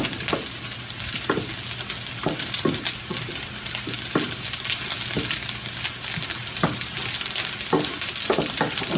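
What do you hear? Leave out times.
Shrimp sizzling as they fry in a small frying pan, with a wooden spoon stirring them and clacking and scraping against the pan at an irregular pace.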